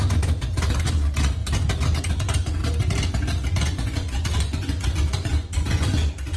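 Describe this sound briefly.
A lifted late-1970s Ford pickup's engine running loud through its exhaust, a deep, steady sound with fast pulsing throughout.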